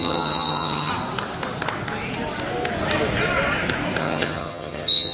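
A referee's whistle blown twice, a steady high blast of under a second near the start and a shorter one near the end, over crowd voices.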